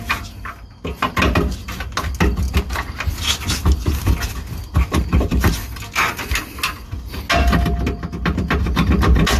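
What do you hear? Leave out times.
A 21 mm wrench working the bottom mounting nut of a rear shock absorber.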